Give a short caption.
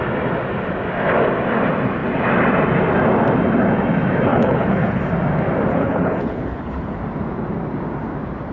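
Airbus A330-323's two Pratt & Whitney PW4168A turbofan engines at takeoff thrust, a broad rushing jet noise as the airliner rolls and climbs out.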